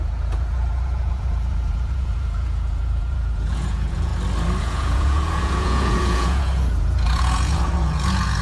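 Engine of a solid-axle-swapped Toyota 4Runner buggy on 37-inch Bogger tyres, driving through snow, its revs rising and falling, getting louder about five seconds in.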